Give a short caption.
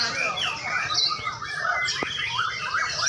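Chorus of many caged contest songbirds singing at once: a dense, continuous mix of overlapping whistles, chirps and squawks.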